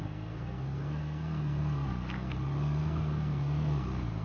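Ferrari 458 Italia's V8 running at low revs, close to idle, as the car creeps along, its pitch rising and falling a little. Two short clicks come a little over two seconds in.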